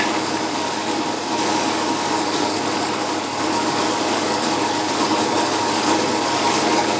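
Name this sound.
lathe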